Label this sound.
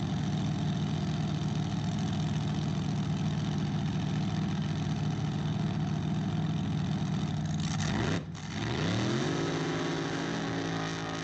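boat engine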